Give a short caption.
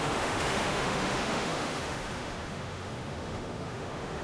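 Sea waves washing onto a beach.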